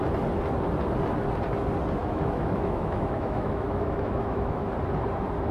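Car driving at steady speed through a road tunnel: continuous tyre and road noise with the engine's drone and a steady hum underneath, even in level throughout.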